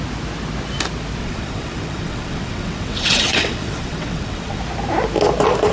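Handling of plastic pump bottles and a paper sticker label: a short brushing noise ending in a sharp tap about halfway through, then a quick run of small clicks and crackles near the end as the label is pressed onto a black plastic bottle.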